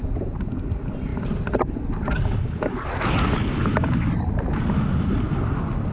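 Wind buffeting an action camera's microphone in the airflow of a paraglider in flight: a loud, gusty low rumble with a few short knocks. It grows louder and brighter about two and a half seconds in.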